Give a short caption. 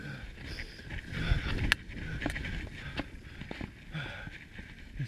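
Skis scraping and carving on firm snow through a series of steep turns, in uneven surges, with the skier's heavy breathing and grunts between them.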